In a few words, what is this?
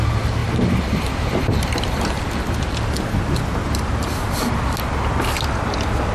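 trolling motor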